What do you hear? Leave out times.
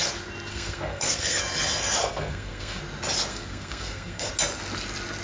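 Steel spatula stirring and scraping coarse semolina roasting in ghee in a steel kadai, in irregular scrapes and clinks.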